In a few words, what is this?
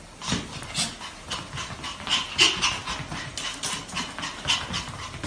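dog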